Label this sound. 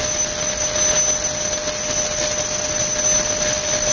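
ducted fan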